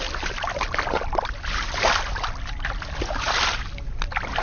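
Legs wading through shallow muddy water, sloshing and splashing in several surges, the loudest about two seconds in and again near three and a half seconds.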